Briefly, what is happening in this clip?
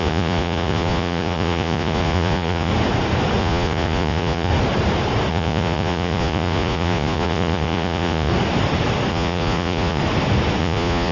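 Water pouring over a low concrete weir and churning in the pool below: a steady rush with no breaks.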